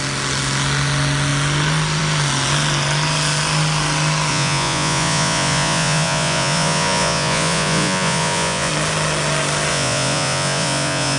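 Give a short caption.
Vintage diesel tractor engine pulling hard under load against a weight-transfer sled.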